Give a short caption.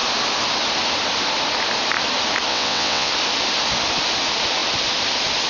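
A huge flock of white-cheeked starlings chattering at an urban roost, thousands of calls merging into one steady, dense wall of high-pitched noise.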